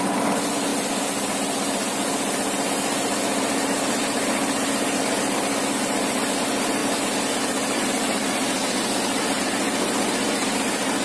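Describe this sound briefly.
Engine-driven sawmill circular saw with a 60-inch blade, ripping a plank into a thin one-inch board.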